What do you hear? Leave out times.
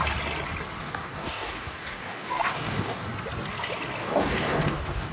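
Small lake waves lapping against a shoreline rock.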